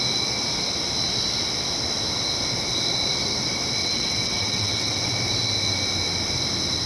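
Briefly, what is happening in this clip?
Steady chorus of night insects, a continuous high-pitched drone at several pitches over faint hiss.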